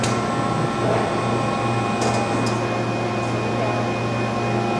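Toyoda GL6 CNC cylindrical grinding cell running: a steady machine hum with several steady tones, and a few light clicks near the start and around the middle.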